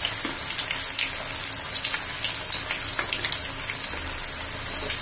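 Batter-coated soya chaap deep-frying in hot oil over a medium flame: a steady sizzle with many small crackles, and one sharper click about three and a half seconds in.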